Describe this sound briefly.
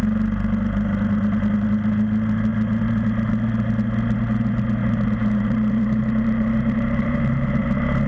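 KTM Duke 390 single-cylinder motorcycle engine running under way, heard from the bike itself.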